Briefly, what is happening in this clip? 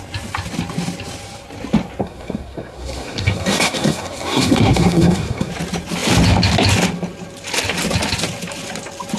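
Guinea pigs moving and feeding in their cage.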